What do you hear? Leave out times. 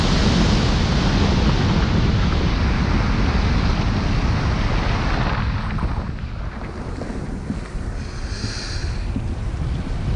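Airflow rushing over the camera microphone in paraglider flight, a loud low buffeting wind noise.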